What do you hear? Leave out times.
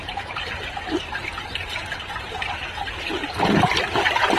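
A hand splashing and groping among stones in shallow stream water while the stream trickles steadily.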